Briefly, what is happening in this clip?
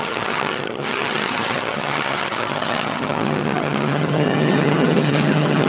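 Storm wind howling.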